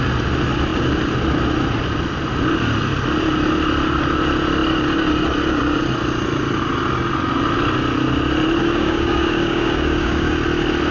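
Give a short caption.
Honda ATC 250SX three-wheeler's four-stroke single-cylinder engine running under way, its note shifting up and down a few times with the throttle.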